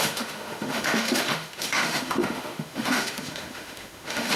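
Cardboard box rustling and scraping, with a few sharp knocks, as a plastic toy vacuum cleaner held firmly in its packaging is tugged at.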